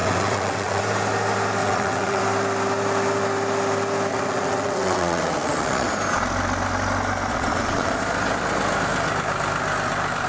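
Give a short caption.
Fiat 110-90 turbo tractor's six-cylinder turbo diesel running steadily under load while pulling a Krone Turbo 4000 loader wagon through silage, with a steady whine over the engine note.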